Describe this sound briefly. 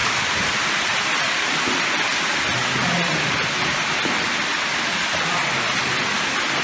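Steady rush of running water inside a limestone cave.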